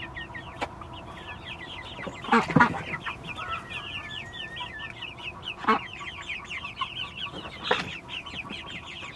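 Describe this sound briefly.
Young chickens peeping continually in quick, high, falling calls. A few scattered knocks break in.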